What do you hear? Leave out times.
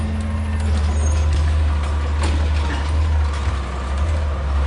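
Autocar garbage truck with a Rapid Rail automated side-loader body, its diesel engine running with a deep, steady drone. Several sharp knocks and clatters sound over it, and a steady hum comes and goes.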